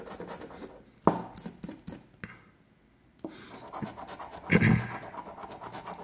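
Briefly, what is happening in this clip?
A coin scraping the latex coating off a scratch-off lottery ticket in quick, rapid strokes.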